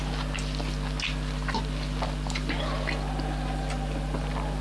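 Steady electrical mains hum with scattered faint clicks and taps at irregular intervals.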